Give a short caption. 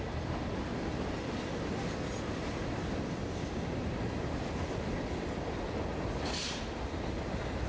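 Freight train passing, its wheels clacking over the rails, with two trailing Norfolk Southern diesel locomotives running. The sound stays loud and steady.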